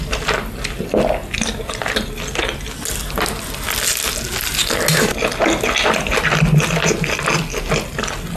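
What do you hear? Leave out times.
Close-miked eating of cheese-topped waffle fry pizza: crunchy bites and chewing, heard as many irregular crisp clicks, with a few short low hums from the mouth.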